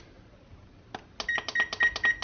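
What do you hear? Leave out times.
Whirlpool oven's touch control panel beeping at each button press as the bake temperature is set to 385°F: short high beeps with button taps, including a quick run of about seven in a row.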